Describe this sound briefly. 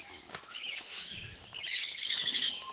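Baby parrot chicks giving high, short begging chirps and squawks while being hand-fed.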